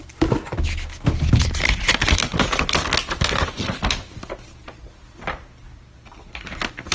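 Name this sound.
paper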